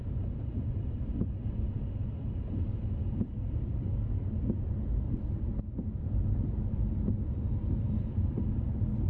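Car cabin road and engine noise while driving: a steady low rumble, with faint regular ticks as the windscreen wipers sweep spray off the glass.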